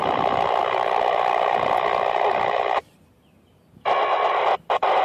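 Static from a Kenwood 2-metre FM mobile transceiver as the International Space Station's voice downlink fades out. The static cuts off abruptly about three seconds in as the squelch closes, then comes back in three short bursts as the frequency is retuned for Doppler shift.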